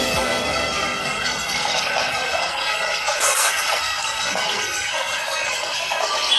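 Phali fish in mustard gravy simmering in an aluminium kadai, a faint steady bubbling hiss. A brief louder noise comes about three seconds in.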